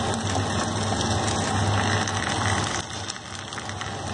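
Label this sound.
frying food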